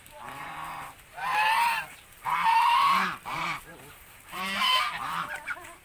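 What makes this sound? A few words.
duck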